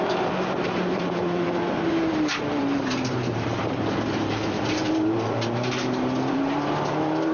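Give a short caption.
Honda Civic race car's four-cylinder engine heard from inside the cabin under hard track driving. Its note sags and climbs again through a corner.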